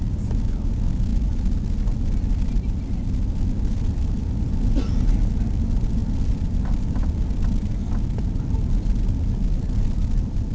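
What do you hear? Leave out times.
Steady low rumble inside the passenger cabin of an Airbus A340-600 on approach with flaps extended: the noise of its four engines and the airflow over the fuselage.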